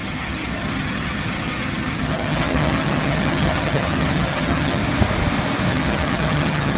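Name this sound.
car wash dryer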